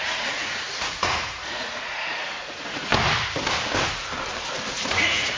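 Kickboxing sparring: a few scattered thuds and slaps of gloved punches, shin-guarded kicks and footwork on the mat, over a steady background noise.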